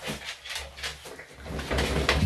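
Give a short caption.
Senior Bichon–Shih Tzu dog panting in irregular bursts, open-mouthed, while its ear hair is plucked.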